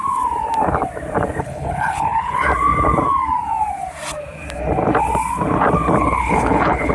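Wailing alarm siren, its pitch rising and falling slowly about once every three seconds, sounding for a man overboard. Under it, wind buffeting and sea noise with scattered knocks.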